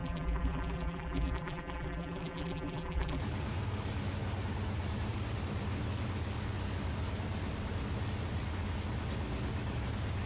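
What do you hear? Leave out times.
Drag race car's engine idling loudly and steadily, with no revving.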